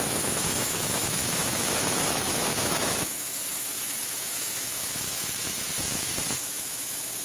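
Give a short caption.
Plasma torch on a CNC table cutting steel plate.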